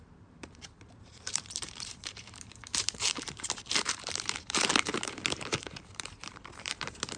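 Foil wrapper of an O-Pee-Chee hockey card pack being torn open and crinkled by hand: a dense run of crackles lasting about six seconds, loudest around the middle, then dying away as the cards come out.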